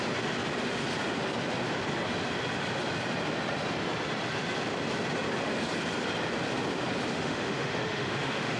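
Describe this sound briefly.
Freight cars of a steel-slab train rolling past on curved track: steel wheels on rail with clickety-clack and a faint, steady high squeal from the wheels on the curve.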